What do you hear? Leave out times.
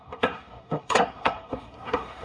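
Hand wrench clicking on an 18 mm seat-mounting bolt under a pickup's rear seat as the bolt is loosened.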